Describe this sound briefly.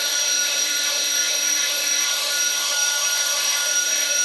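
Oscillating multi-tool with a triangular sanding pad starting up and running steadily with a high whine, sanding dried adhesive and skim-coat plaster off a steel putty knife blade.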